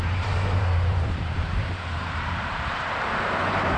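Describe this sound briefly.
City street traffic going by.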